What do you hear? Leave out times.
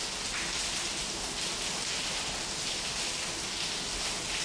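Dense, steady patter of water dripping and splashing in a cave.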